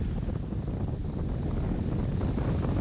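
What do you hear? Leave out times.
Loud, gusting wind rush buffeting the microphone of a pole-held action camera on a tandem paraglider, airflow from the wing's aerobatic turning.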